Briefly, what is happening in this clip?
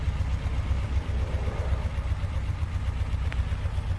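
Fiat 125p's 1.3-litre four-cylinder petrol engine idling steadily.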